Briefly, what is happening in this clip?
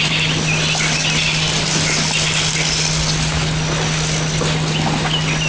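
A herd of African elephants walking through dry grass and leaf litter: scattered rustling, soft footfalls and twig snaps.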